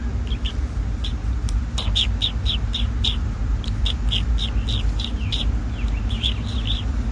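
Raccoons chirping: short, high-pitched chirps in quick runs of about three or four a second, over a steady low rumble.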